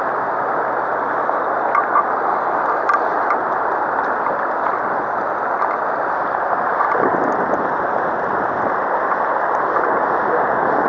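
Steady rush of river water flowing over a stony bed, with a few faint clicks.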